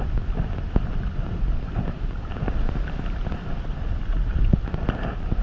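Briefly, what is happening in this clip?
Wind buffeting the microphone as a steady low rumble.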